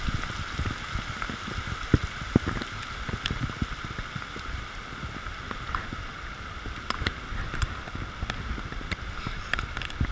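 Heavy rain falling on a pond and the bankside grass, a steady hiss, with scattered sharp taps of drops striking the camera.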